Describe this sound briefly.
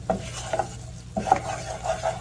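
A wooden slotted spatula stirring a bubbling butter-and-flour roux in a saucepan, with repeated scraping strokes over a light sizzle.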